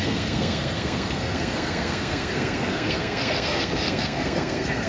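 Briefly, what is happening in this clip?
Freight train of boxcars and gondolas rolling past at close range.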